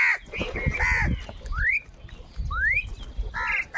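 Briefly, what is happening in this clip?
A flock of house crows cawing, many harsh calls overlapping almost without pause.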